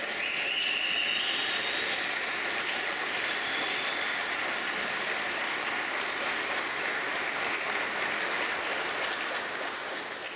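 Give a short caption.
A large crowd of karate students applauding.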